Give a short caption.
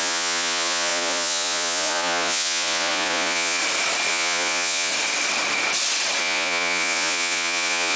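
A 6-litre PET bottle filling line running.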